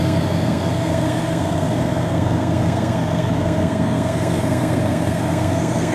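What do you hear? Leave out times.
Steady machine hum in an endoscopy procedure room, with one constant mid-pitched tone over lower humming lines and no change in level.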